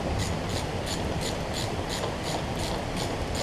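Hand socket ratchet clicking faintly and evenly, about three clicks a second, as carburetor mounting bolts are run in, over a steady background hiss.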